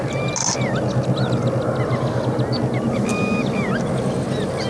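A flock of greater flamingos gabbling and honking in a steady, goose-like murmur, with many short high chirps and whistles from other birds over it and one sharp, brief louder call about half a second in.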